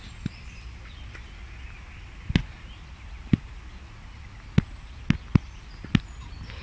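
About six sharp clicks over a faint, quiet outdoor background. Two come around two and a half and three and a half seconds in, and a louder cluster of four falls between about five and six seconds in.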